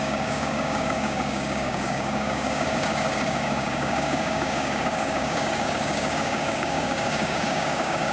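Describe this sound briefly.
Komatsu D39 crawler dozer's diesel engine running steadily, with its reversing alarm beeping in two stretches.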